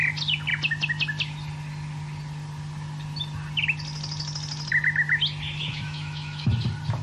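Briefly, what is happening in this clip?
Dawn birdsong: several small birds chirping and trilling in short, scattered phrases, over a faint steady hum.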